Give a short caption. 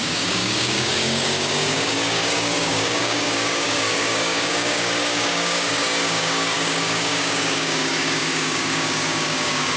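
Supercharged 575-cubic-inch engine with a 14-71 blower in a modified two-wheel-drive pulling truck, at full throttle while dragging a pulling sled.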